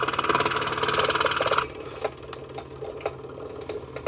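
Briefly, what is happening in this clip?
Scroll saw running, its reciprocating blade chattering rapidly as it cuts wood for a jigsaw puzzle.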